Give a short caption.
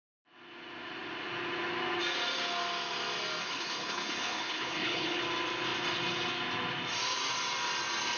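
Stationary woodworking machine running steadily and cutting a rough hardwood board.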